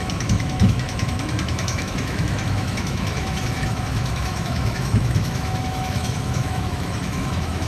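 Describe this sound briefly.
Roller coaster train rolling out of the station and starting up the chain lift hill, with a steady mechanical rumble and clatter.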